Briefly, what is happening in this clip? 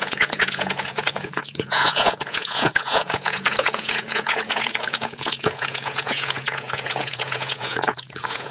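Close-miked eating of black-bean-sauce noodles and rice: wet chewing, smacking and slurping, with a dense run of clicking mouth sounds.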